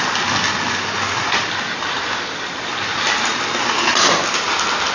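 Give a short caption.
Model train running on the layout's track, giving a steady hiss-like running noise.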